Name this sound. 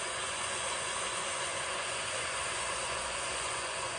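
gas torch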